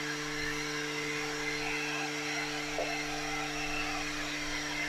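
Voxelab Aquila 3D printer's cooling fans humming faintly and steadily while the hotend cools after a cancelled print. There is a faint tick about three seconds in.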